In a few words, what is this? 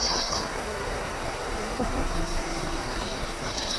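songbird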